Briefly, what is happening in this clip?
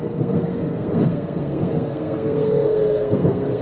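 Kintetsu 1259 series train running on the rails, its Hitachi GTO-VVVF inverter and traction motors whining over the wheel and rail rumble.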